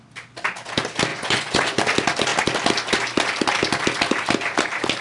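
Audience applauding: many hands clapping together, building up over the first second and then holding steady.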